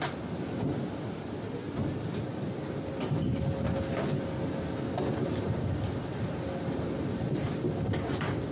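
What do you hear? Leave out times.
Irregular knocks and clicks of hand work on a boat's steering wheel mount, over a steady rushing background noise.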